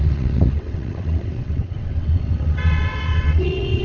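Steady low rumble of a car's engine and road noise heard inside the cabin, with vehicle horns honking twice in quick succession near the end, the second blast with a lower tone beneath it.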